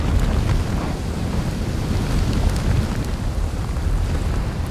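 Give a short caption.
Volcanic eruption: lava fountaining and spattering in a crater.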